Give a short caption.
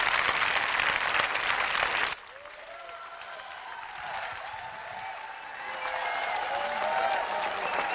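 Large audience applauding.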